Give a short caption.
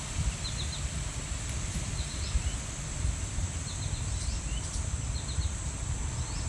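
Outdoor summer ambience: insects droning steadily on a high thin note with short repeated chirps, over a faint low rumble.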